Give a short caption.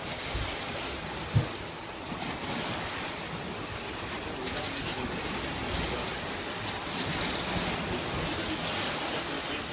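Sea water rushing and splashing past the hull of a boat under way, with wind.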